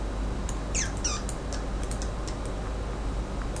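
Computer mouse clicking now and then as controls are dragged about. About a second in come two short, high squeaks that fall in pitch. A steady low hum runs underneath.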